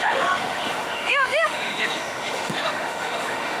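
Distant shouts from players across the soccer field, a few short high-pitched calls in the middle, with one sharp knock a little past halfway.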